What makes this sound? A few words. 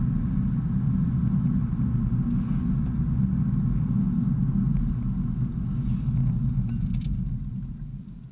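car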